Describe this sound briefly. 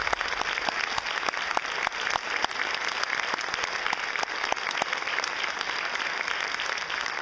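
The last chord of a jazz big band dies away.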